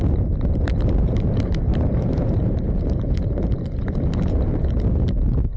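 Strong gusting wind buffeting the microphone in a loud, continuous low rumble, with the footsteps of a person walking over concrete paving blocks and then onto a dirt path as sharp clicks a couple of times a second.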